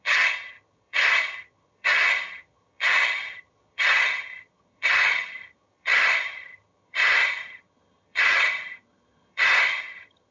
Sound effects > Objects / House appliances
Steam chuffs, poofs or dragon puffs simulated using an Acme Windmaster.